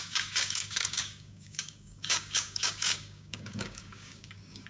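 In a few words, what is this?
pepper mill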